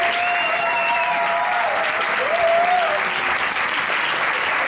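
Audience applauding, with a few voices calling out in long, drawn-out cheers over the clapping in the first half.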